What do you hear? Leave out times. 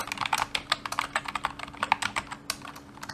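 Typing on a Langtu membrane gaming keyboard. There are two runs of fast, dense keystrokes.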